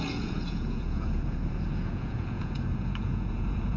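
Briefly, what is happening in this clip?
Vehicle engine and road noise, a steady low rumble, heard from a car driving along a mountain road.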